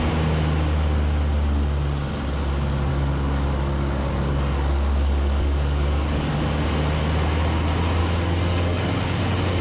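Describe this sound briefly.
Citabria's four-cylinder piston engine and propeller droning, heard inside the cabin with air noise, through a loop into an aileron roll. The engine pitch steps up and down as power and airspeed change through the manoeuvre.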